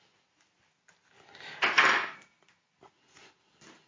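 Rotary cable stripper working the jacket of a Cat6 network cable, then the cut sheath pulled off the twisted pairs with one loud rasping scrape about two seconds in, followed by a few light knocks as the tool is handled and set down.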